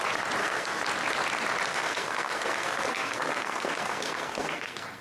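Audience applauding, a dense patter of many hands clapping that starts straight away and dies away about five seconds in.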